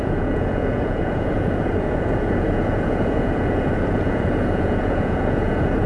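Steady engine and cabin noise heard from inside a car, an even low rumble with no sudden events.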